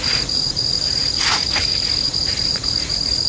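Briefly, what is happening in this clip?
A steady, high-pitched insect trill that pulses slightly, with a few brief, soft rustling swishes.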